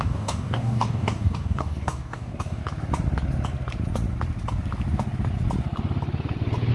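Horse hooves clopping at a walk on a dirt and stone trail, several irregular hoofbeats a second, over a steady low rumble.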